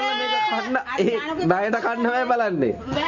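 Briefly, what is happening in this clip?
Goat bleating.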